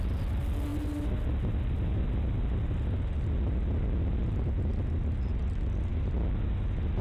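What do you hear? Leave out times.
Radio-controlled Extra 330S aerobatic model plane in flight: its engine and propeller running with a loud, steady rush of air, heavy in low rumble.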